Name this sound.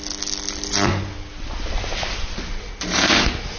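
electric arc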